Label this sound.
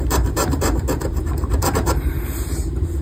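scratch-off ticket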